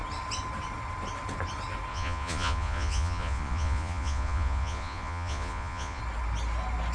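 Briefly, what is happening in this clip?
A small bubble machine's motor humming steadily.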